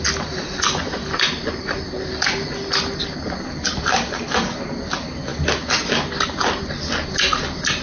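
Person eating chicken curry up close: chewing and wet mouth smacks, heard as irregular soft clicks about two or three times a second, over a faint steady low hum.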